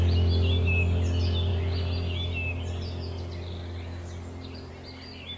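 Many small birds chirping and twittering over a low steady hum, all of it faint and fading gradually quieter.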